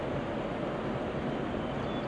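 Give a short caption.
Distant freight train with diesel locomotives running, a steady low rumble blended with the rush of the river.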